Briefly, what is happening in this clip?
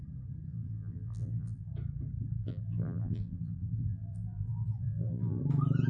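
A steady low mechanical hum with scattered sharp clicks.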